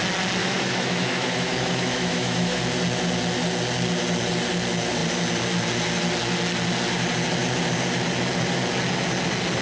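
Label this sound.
engine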